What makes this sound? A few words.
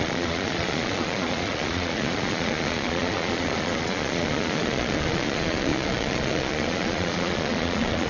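river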